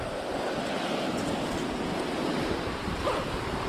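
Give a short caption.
Sea surf breaking and washing over shore rocks, with wind buffeting the microphone.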